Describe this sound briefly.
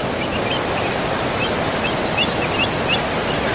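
A flock of shorebirds calling.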